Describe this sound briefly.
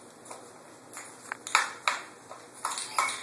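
Kittens playing on a wooden floor.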